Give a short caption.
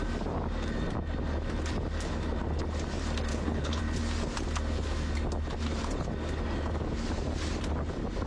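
Fishing boat's engine running steadily underway, a constant low hum, with wind buffeting the microphone.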